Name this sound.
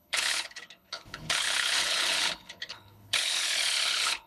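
ratchet wrench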